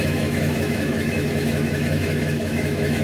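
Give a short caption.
1973 Buick Electra 225 Limited's 455 V8 idling steadily while the car is eased forward at low speed.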